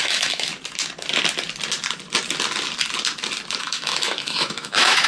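Small clear plastic bag crinkling and rustling as it is handled and opened by hand, louder about five seconds in.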